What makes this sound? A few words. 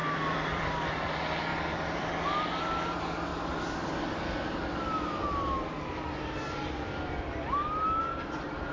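siren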